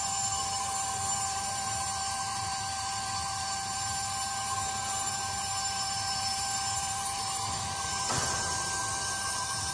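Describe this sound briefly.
Steady high-pitched whine of a CNC micro-drilling machine's high-speed spindle drilling tiny holes in a copper tube, over a low machine hum.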